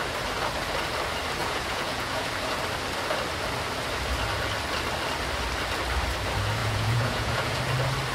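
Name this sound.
rain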